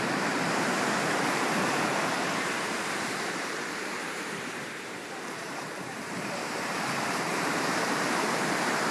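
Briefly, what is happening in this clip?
Ocean surf breaking and washing up a sandy beach in a continuous rushing wash.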